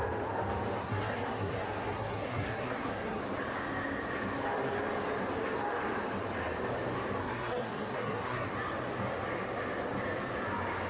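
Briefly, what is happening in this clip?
Dogs barking and yipping over a steady babble of crowd voices.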